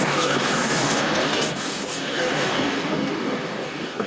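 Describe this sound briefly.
Electric interurban trolley car No. 76 passing close by, its wheels running over the rails.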